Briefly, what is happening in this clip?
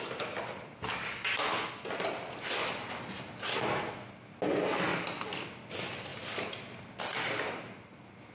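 Unpacking noises: a cardboard box being opened and plastic-wrapped components and cables being handled and set down on a table, in irregular rustles, crinkles and light knocks.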